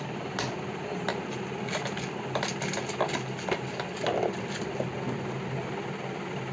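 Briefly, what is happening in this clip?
A baby's hands handling small plastic caps, a tube, jars and a tin, making scattered light clicks and taps.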